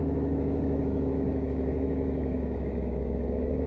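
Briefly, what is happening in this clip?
Heavy truck diesel engines running hard under load on a steep dirt hill climb: a steady low drone whose pitch wavers slowly.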